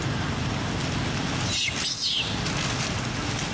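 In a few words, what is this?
monkey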